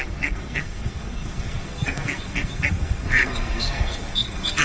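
Mother duck quacking, a string of short calls that come in small runs of two or three.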